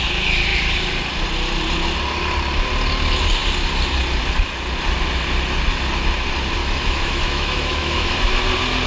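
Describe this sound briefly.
Racing kart engine running and revving, its pitch rising and falling again and again as it accelerates and backs off, over a constant heavy low rumble heard from onboard the kart.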